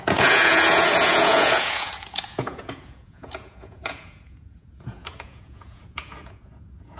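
Milwaukee cordless electric ratchet running for about a second and a half as it backs out an 8 mm bolt, then stopping. After it, a few light clicks and taps as the loosened bolt and parts are handled.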